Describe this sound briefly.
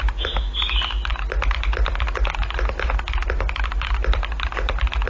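Nook75 aluminium mechanical keyboard with BSUN Bubble switches, an aluminium plate, case and plate foam and MW Retro Light keycaps, being typed on. A few separate key clicks come first.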